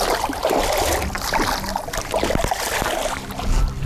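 Water splashing and sloshing against the boat's side as a hooked mahi-mahi is worked at the surface. A quick run of sharp knocks comes a little past the middle.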